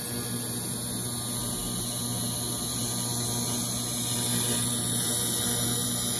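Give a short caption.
TIG welding arc on copper from a Miller Syncrowave 250DX at about 154 amps with pure argon shielding.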